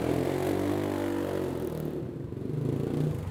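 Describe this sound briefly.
Suzuki LT-Z250 quad's single-cylinder engine revving up and easing off again and again as it is drifted on snow.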